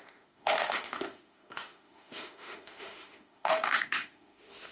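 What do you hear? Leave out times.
Repeated bursts of clattering: small hard pieces rattling against plastic, with four loud bursts and a few softer ones between them.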